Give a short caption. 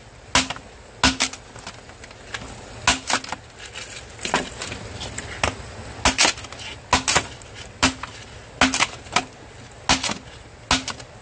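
A blade chopping bamboo, with repeated sharp strikes.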